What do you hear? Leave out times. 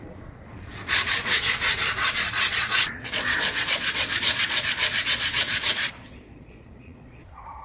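Edge of a plywood basket rim being sanded by hand with a sanding block.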